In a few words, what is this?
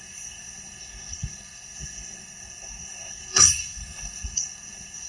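horseshoe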